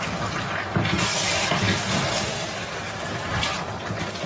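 Wooden spoon stirring chicken curry in a stainless steel pot, with a low sizzle from the pot and a single knock about a second in.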